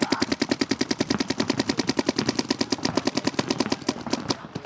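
Paintball markers firing in rapid, even streams of shots, the many sharp pops run together like machine-gun fire, thinning out and growing fainter after about four seconds.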